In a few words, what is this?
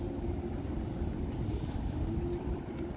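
machinery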